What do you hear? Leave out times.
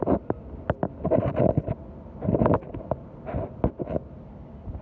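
Irregular clicks, knocks and short rubbing or scraping sounds close to the microphone, as the lights and the phone are handled.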